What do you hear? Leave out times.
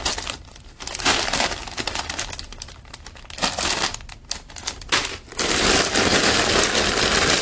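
Clear plastic parts bags full of building-brick pieces crinkling as they are handled and squeezed, in bursts with brief pauses between them.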